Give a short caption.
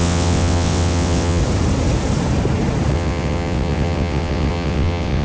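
Steady rushing noise of heavy surf breaking below sea cliffs, mixed with wind on the microphone.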